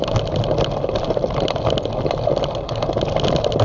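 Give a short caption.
Bicycle rolling over a dirt and gravel trail, tyre crunch and steady rattling of the bike and mount picked up by a bike-mounted camera.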